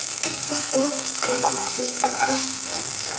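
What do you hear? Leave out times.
Hot oil sizzling steadily in a frying pan as fried rui fish pieces are lifted out with a metal spatula, which clicks and scrapes against the pan a few times.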